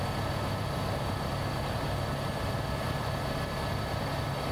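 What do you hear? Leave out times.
Helicopter in flight heard from inside the cabin: a steady, heavy drone of rotor and turbine with a few constant whining tones above it.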